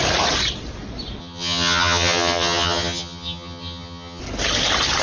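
Watering can pouring water onto squash plants' leaves and the soil, in three pours with short pauses between them.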